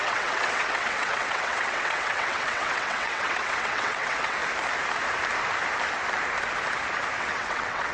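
Audience applauding, many hands clapping in a steady dense patter that fades away near the end.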